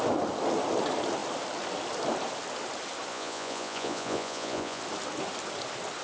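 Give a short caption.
Steady rain falling.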